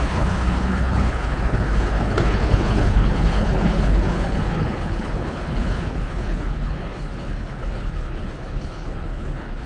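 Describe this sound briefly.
City street traffic.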